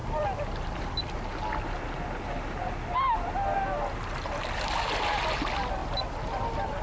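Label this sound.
waterfowl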